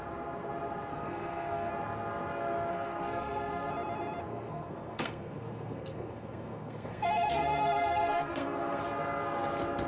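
A telephone rings once for about a second with a fast trilling ring, about seven seconds in, over a steady drone of held chord-like tones. There is a single sharp click about five seconds in.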